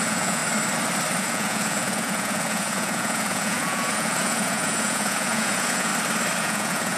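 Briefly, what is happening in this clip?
Turbine helicopter running on the ground: a steady engine and rotor roar with a high turbine whine.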